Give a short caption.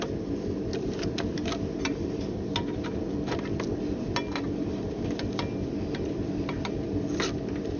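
Scattered clicks and rattles of plastic clips, clamps and rubber hoses being handled and pulled loose in a UTV engine bay, over a steady low mechanical hum.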